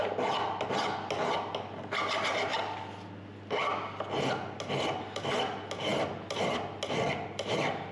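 Hand file rasping across a metal workpiece in short irregular strokes, about two a second, with a brief pause in the middle.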